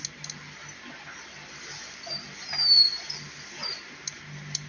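A dog whimpering: a few short, high-pitched squeaks, the loudest about three seconds in, with a few light clicks and a steady low hum behind.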